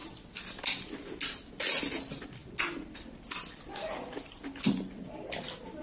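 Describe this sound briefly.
Close-miked wet mouth sounds of eating chicken curry and rice by hand.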